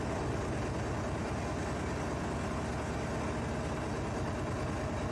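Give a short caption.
Diesel locomotive hauling a goods train, its engine giving a steady low rumble.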